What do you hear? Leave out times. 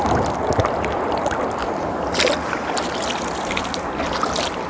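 Steady rush of water flowing through a clear spring pool, with a few faint clicks and splashes as hands dip into the water.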